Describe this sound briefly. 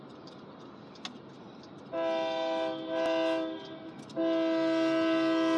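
Horn of a Union Pacific GE AC4400CW diesel locomotive sounding several notes at once.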